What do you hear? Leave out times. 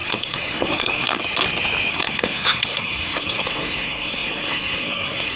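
Night insects chirring steadily.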